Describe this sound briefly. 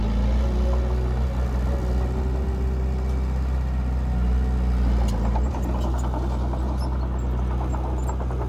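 Diesel engine of heavy earthmoving equipment running steadily.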